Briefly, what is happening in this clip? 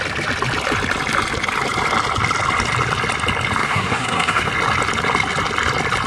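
Water gushing steadily out of a PVC pipe outlet and splashing into a pond.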